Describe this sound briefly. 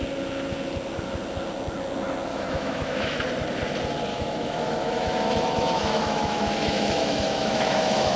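Snowmobile engine approaching with a steady whine that grows gradually louder.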